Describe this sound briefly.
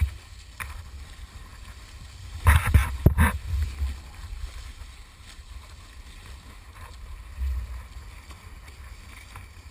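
Wind rumbling on a pole-mounted action camera's microphone, with water splashing and spraying off a kiteboard as it skims the chop.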